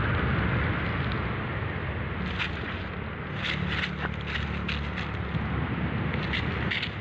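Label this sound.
footsteps on leaves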